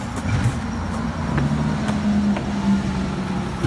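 Low engine hum of a motor vehicle, louder through the middle and easing near the end, with a few faint clicks.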